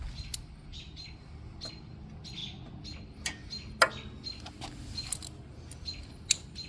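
Small birds chirping repeatedly, two or three short chirps a second, over a few sharp clicks. The loudest click, about four seconds in, is locking pliers snapping shut to pinch off the fuel line.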